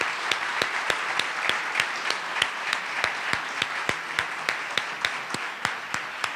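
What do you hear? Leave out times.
Audience applauding steadily.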